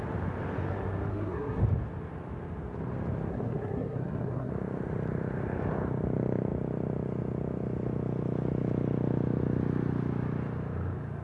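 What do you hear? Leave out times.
Moving vehicle on the road: steady wind and road rumble with engine hum.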